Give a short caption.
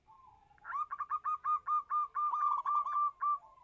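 Zebra dove (perkutut) cooing.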